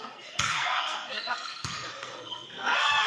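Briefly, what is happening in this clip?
Volleyball rally.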